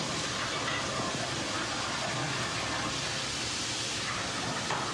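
Steady, even hiss of restaurant background noise.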